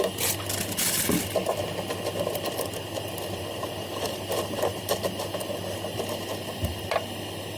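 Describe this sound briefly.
Wooden chopsticks clicking and tapping against a stainless steel pot while stirring ramyeon noodles in simmering broth, over a steady hiss. The clicks come at irregular intervals.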